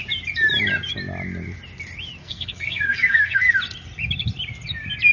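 Many small wild birds chirping, with quick, overlapping high calls.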